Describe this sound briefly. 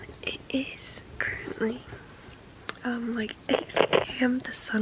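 A woman speaking quietly, much of it whispered.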